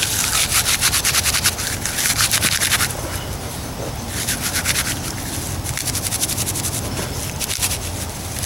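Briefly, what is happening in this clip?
Dry birch bark and nest tinder being rubbed and shredded between the hands.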